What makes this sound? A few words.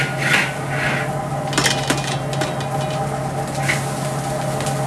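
wok spatula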